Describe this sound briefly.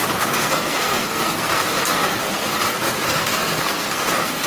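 Heavy rain falling steadily: a dense, even hiss with many small drops ticking on surfaces close by.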